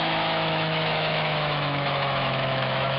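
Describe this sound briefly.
Pulling tractor's engine running hard under load as it drags the weight sled down the track, getting a little louder as it comes past.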